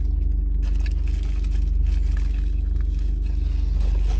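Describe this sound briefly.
A car engine idling with a steady low hum, heard from inside the cabin. Over it come scattered soft clicks and rustles from chewing a burger and handling its paper wrapper.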